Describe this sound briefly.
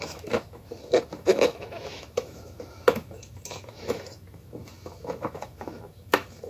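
A drone's retail box handled while picking at its tape seal: irregular crinkles, scratches and light clicks of packaging.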